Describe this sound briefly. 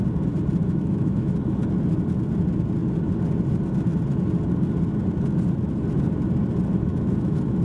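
Airbus A330-300's Rolls-Royce Trent 772 turbofans at takeoff thrust, heard inside the cabin behind the wing: a loud, steady rumble with a faint whine on top during the takeoff roll.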